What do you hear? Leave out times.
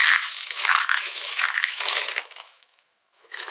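Dry soap shavings and brittle soap flakes being crushed and crumbled between the fingers.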